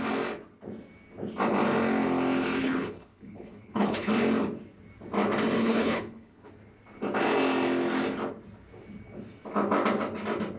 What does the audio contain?
Sound effects > Other mechanisms, engines, machines
Heavy drilling and hammering works in apt. Zone 1
Three neighboring apartments decided to remodel simultaneously, and far from being angry, I decided to record a few minutes of the torture and share it with all of you, sonic nerds of the world. Perhaps the annoyance that will accompany me for a month will be useful to someone who needs this for a project. The package includes three zones: the hammering zone, the drilling zone, and an intermediate zone where both fight equally to drive the other neighbors crazy. Enjoy the horror.
constructing, remodel, drilling, hammering, tools, demolition